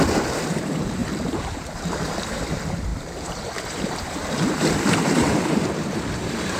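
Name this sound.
waves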